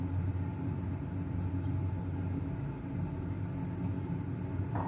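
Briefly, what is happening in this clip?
Lidded pot of papaya lodeh broth simmering on the stove: a steady low rumble of heat and bubbling, with a few faint ticks.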